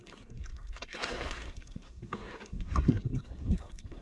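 Water sloshing and splashing around small wooden boats, with a few low thumps about three seconds in.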